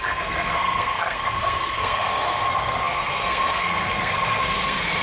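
Jet engines of a large Boeing 747-type aircraft rolling slowly on the runway: a steady, even whine, with constant tones high and mid, over a low rumble.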